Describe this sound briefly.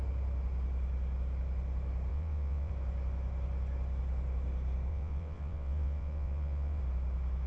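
Dump truck's diesel engine running with a steady low rumble.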